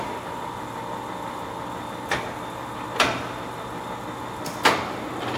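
Poreba heavy-duty engine lathe with its drive running in a steady hum, broken by four sharp clacks as its headstock buttons and levers are worked.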